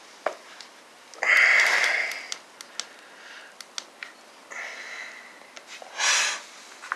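A person breathing and sniffing close to the microphone: a loud breath about one and a half seconds in, two more near the end, with a few light clicks between them.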